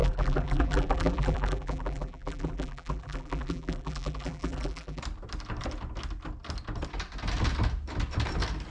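A rapid clatter of taps and knocks over a steady low rumble, thinning a little in the middle and growing denser again near the end.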